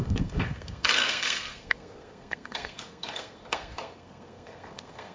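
Metal clinks and a short rattle of bicycle bolts, nuts and hand tools as the seat bolts are fitted. A few dull knocks come first, the rattle about half a second in, then scattered light clicks.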